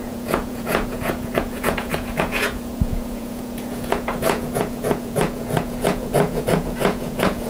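A knife sawing through the crumb topping of an amaretto crumb cake: faint, quick crunching strokes, about two or three a second, with a break of about a second a third of the way through.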